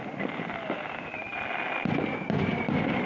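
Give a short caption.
Aerial fireworks display: shells bursting with sharp bangs at irregular intervals.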